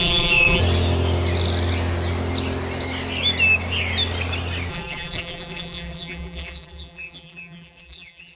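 Small birds chirping and twittering in quick, high calls over a low steady hum, the whole fading out to silence about seven and a half seconds in.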